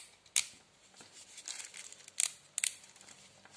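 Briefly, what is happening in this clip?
Clicks and light rustling from an Ingco 500W corded drill's plastic body and controls being handled.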